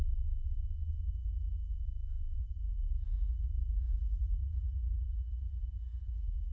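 A steady deep low rumble. From about halfway in, faint soft sounds come roughly once a second over it.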